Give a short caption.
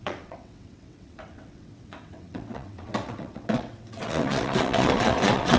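Breville food processor dicing beets into cubes as they are pushed down the feed chute.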